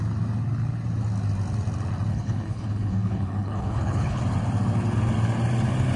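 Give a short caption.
Demolition-derby minivan engines running and revving hard, pitch climbing and dropping again several times as the vans drive and shove in the mud.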